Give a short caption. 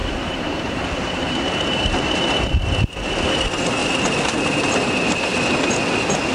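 Train on the move with a steady, high-pitched steel wheel squeal over a low rumble.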